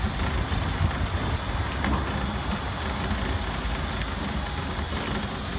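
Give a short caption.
Steady low rumble of a wheelchair rolling along a concrete footpath.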